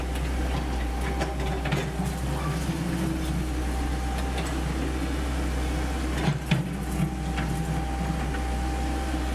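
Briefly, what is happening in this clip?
Komatsu PC78US mini excavator's diesel engine running steadily under load, with a thin steady whine over it. Scattered knocks and crashes of brick and concrete rubble as the bucket works the debris.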